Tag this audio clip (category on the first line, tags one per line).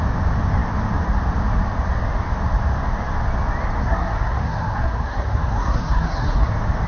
Soundscapes > Nature
soundscape
natural-soundscape